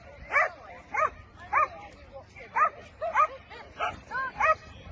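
A dog barking repeatedly, short barks about twice a second, around ten in all.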